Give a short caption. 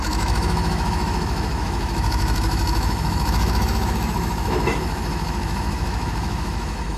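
A John Deere 310J backhoe loader's four-cylinder diesel engine revs up and down as the backhoe boom and bucket are worked.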